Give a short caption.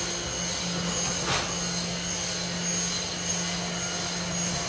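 Automatic steel grating welding machine running, a steady low hum with hiss.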